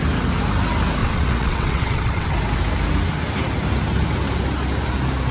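Car driving along a town road, heard from inside: a steady low engine hum under the rush of tyres and road noise. The low hum shifts slightly about three seconds in.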